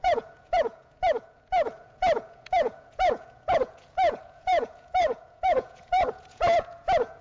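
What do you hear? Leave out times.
A coon hunting dog barking treed at the foot of a tree.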